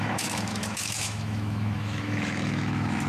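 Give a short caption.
A steady engine drone with a low, even pitch, overlaid by four sharp cracks.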